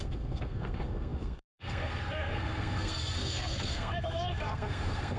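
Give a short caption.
Boat engine running under way, with steady wind and water rush.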